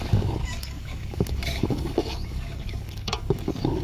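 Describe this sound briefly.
A long metal ladle stirring boiling jaggery syrup in a metal cooking pot, clinking and scraping against the pot's sides and bottom in irregular clicks and knocks.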